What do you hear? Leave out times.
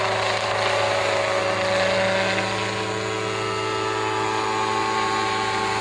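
Motorized sprayer running steadily with a constant mechanical hum.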